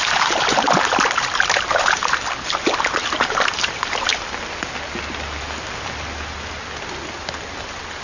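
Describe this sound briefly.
A hooked brown trout splashing and thrashing at the surface close to the bank in irregular bursts.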